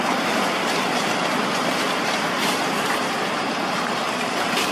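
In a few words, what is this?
ambient noise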